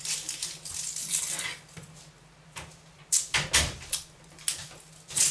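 Kitchen knife cutting an onion on a plastic chopping board: sharp knocks of the blade on the board, the loudest cluster about three seconds in, with the rustle of the onion being cut between.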